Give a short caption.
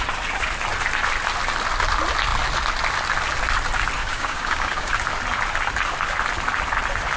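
Garden fountain, thin jets of water falling and splashing into a pond.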